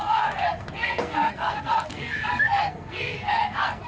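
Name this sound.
cheerleaders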